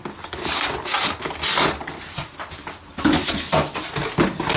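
Handling noise from a phone camera being set down and moved with its lens covered: rustling against the microphone, with several sharp knocks in the second half.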